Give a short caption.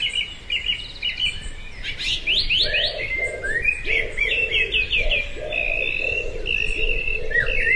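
Small songbirds singing: repeated quick runs of high chirps and trills.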